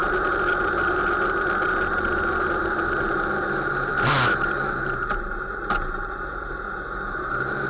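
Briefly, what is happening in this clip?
Motorcycle engine running under way, heard from the rider's seat with wind noise.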